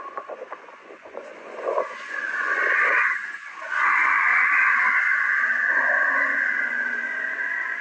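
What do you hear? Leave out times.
Indistinct voices, thin and muffled, coming and going in stretches with short lulls between them.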